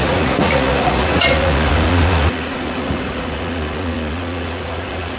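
A steady low machine hum, like a motor running, with two sharp metallic clinks of tools striking metal, the second and louder one ringing briefly, about a second in. The hum drops to a lower level about two seconds in.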